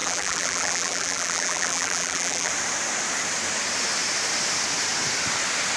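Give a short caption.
Waterfall pouring into a rocky plunge pool, with the stream running over stones below: a steady, unbroken rush of falling water.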